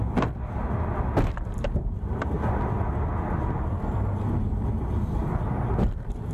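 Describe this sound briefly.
Steady road and engine rumble heard from inside a car driving on a wet highway.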